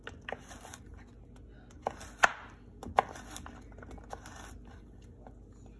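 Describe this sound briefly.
Chef's knife chopping Mexican gray squash and poblano peppers on a bamboo cutting board: irregular sharp knocks of the blade striking the board, coming in scattered clusters.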